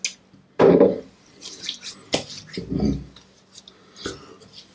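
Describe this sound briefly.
Aftershave lotion being splashed into the hands and patted and rubbed onto a freshly shaved face.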